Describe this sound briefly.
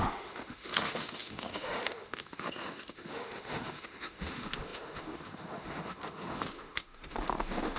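Crampon footsteps crunching and scraping on snow and ice in an uneven walking rhythm, with metal climbing hardware on the harness and fixed rope clinking now and then.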